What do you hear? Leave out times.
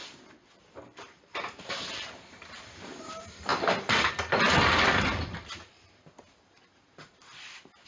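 Steel jack stands clanking and scraping on a concrete floor as they are pulled from under a raised zero-turn mower and the floor jack is let down.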